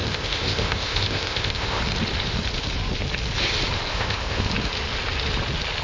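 Wind buffeting the microphone of a camera riding along on a bicycle, a loud steady rumble, with the faint crackle of tyres rolling on a gravel road.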